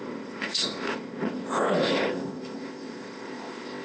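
Steady electrical mains hum, with a few faint clicks around the first second and a short breathy rustle about two seconds in.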